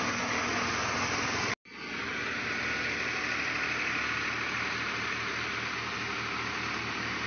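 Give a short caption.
Tractor-driven paddy huller (dhan machine) running steadily: the V-belt-driven hulling machine runs together with the tractor engine's steady drone.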